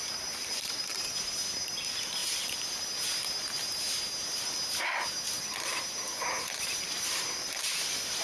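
Forest ambience: a steady high insect buzz under scattered soft rustles of leaves and vegetation, with one louder brief rustle about five seconds in.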